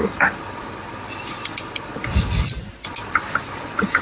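A few faint, scattered clicks over quiet room tone, with a couple of soft low thuds.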